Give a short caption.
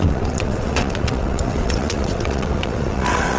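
Steady low rumble of storm wind close to a wedge tornado.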